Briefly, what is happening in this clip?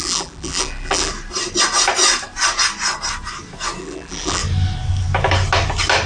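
An orange plastic utensil scraping and stirring a thick coconut and condensed-milk mixture in a steel pan, in repeated rasping strokes.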